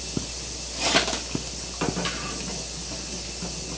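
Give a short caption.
Pakoras deep-frying in hot oil in an iron kadhai, a steady sizzle, with a few sharp clinks of a metal slotted spoon against the pan as the pieces are turned and lifted out.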